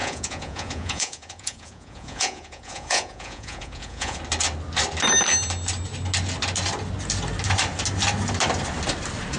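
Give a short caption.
Irregular metal clinks and knocks of hand tools working the bolts of a galvanized steel frame.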